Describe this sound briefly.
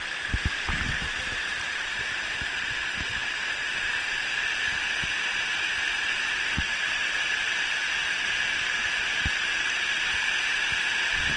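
Shallow river water rushing over a rock ledge in small rapids: a steady rushing hiss, with scattered short low bumps.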